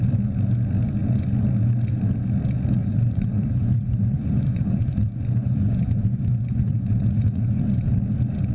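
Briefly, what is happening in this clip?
Steady low rumble of wind buffeting and mountain-bike tyres rolling on tarmac, picked up by a handlebar-mounted GoPro on a moving bike.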